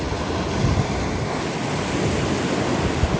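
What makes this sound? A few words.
ocean surf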